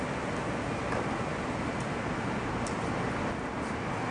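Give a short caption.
Steady traffic and road noise rumbling, with faint, irregular clicks of stiletto heels striking concrete.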